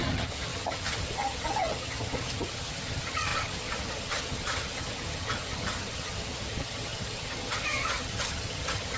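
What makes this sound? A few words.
chicken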